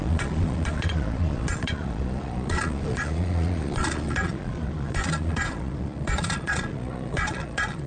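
Hand hammer forging a red-hot 20 mm steel rebar on an anvil: a steady series of sharp metal-on-metal blows, about two a second, each with a short bright ring.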